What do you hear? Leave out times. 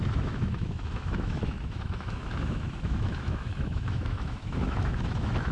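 Wind rushing over the camera microphone, with the rumble and rattle of a mountain bike rolling fast down a dirt trail.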